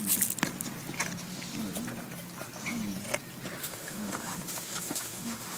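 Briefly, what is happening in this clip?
Rottweiler chewing an apple.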